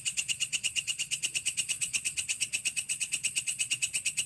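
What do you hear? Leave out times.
Walang kecek (belalang kerik) insect calling.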